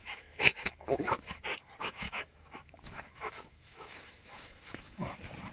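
Rottweiler panting in quick, rapid breaths, loudest in the first couple of seconds and fading toward the end.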